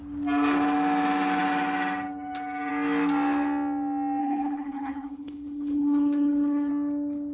Sound effects > Vehicles
Truck Tailgate Groaning, Dry, Needs Grease.
Field Recording while I was opening the rear tailgate of our work truck. The hinges are dry! Greasing needed! This sound can be used for any gate, door...